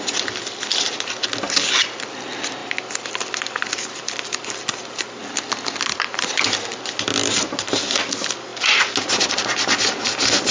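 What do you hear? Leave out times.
Origami paper crinkling and rustling under the fingers as it is folded and creased, in irregular bursts with sharper crackles.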